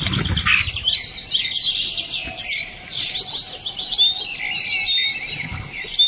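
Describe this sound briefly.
Wild songbirds chirping and twittering in a dense, continuous chorus of quick high calls.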